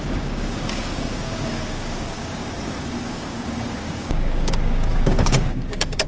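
A small car's engine running steadily as the car moves slowly into a parking space. About four seconds in it is heard louder from inside the cabin, with several sharp clicks, and the engine stops shortly before the end.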